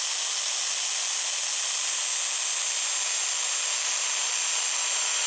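Skil circular saw running at full speed with a steady high whine, trimming a thin sliver off the end of a hardwood pallet board.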